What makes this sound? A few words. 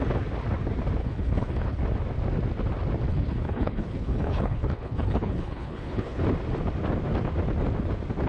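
wind noise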